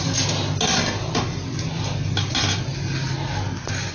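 A metal plate clinking and knocking against a serving plate as a cooked omelette is slid from one onto the other: a handful of sharp clinks, the loudest right at the start. A low steady hum runs underneath.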